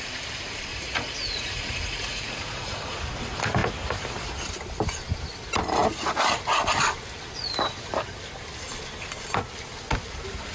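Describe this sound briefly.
A knife cutting lamb meat from the bone on a wooden board: sharp knocks of blade and meat on the wood, several of them, with stretches of rasping cutting.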